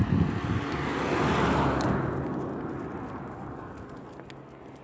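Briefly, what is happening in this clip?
A car driving past on the road.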